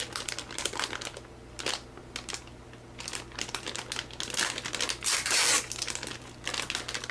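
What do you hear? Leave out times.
Plastic packaging crinkling and tearing as a pack of tteokbokki rice cakes is opened by hand, with irregular sharp clicks and light knocks in between.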